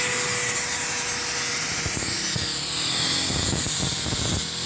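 Electric angle grinder running with its disc against a motorcycle exhaust pipe: a steady, high grinding hiss, with a few short knocks in the second half.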